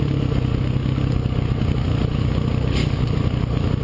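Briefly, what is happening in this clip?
Dirt bike engine under way on a rough trail, revving up and down again and again as the rider works the throttle.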